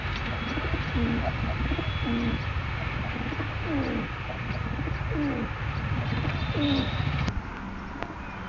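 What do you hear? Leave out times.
Domestic pigeons cooing again and again in short falling notes, over a steady low rumble.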